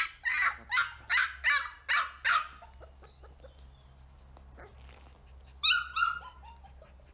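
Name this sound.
puppy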